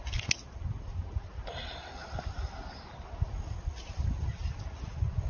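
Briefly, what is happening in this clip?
Dry twigs snapping and crackling in irregular bursts of sharp clicks as they are broken by hand.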